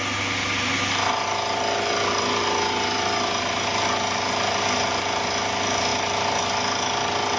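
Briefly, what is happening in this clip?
Vertical milling machine starting up and running.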